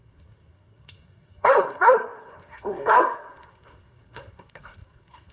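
German Shorthaired Pointer barking three times in quick succession about one and a half seconds in, excited by the fireworks.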